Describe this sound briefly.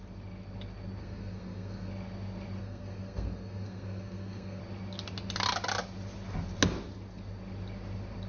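Plastic squeeze bottle of sauce spluttering in a few rough squirts over nachos, among sharp clicks and knocks of bottles and hands on the plastic prep counter, over a steady low hum.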